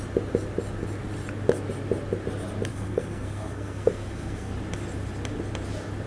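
Marker pen writing on a whiteboard: faint scratches and small ticks of the pen tip as words are written, over a low steady hum.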